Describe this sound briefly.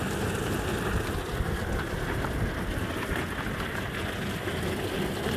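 Torrential rain falling hard and steadily, with water pouring off an overflowing roof gutter.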